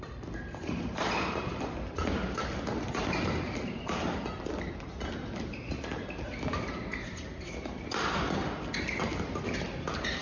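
Badminton doubles rally: rackets striking the shuttlecock in a quick exchange of sharp hits about a second apart, each echoing in a large hall. The loudest hit comes about seven and a half seconds in.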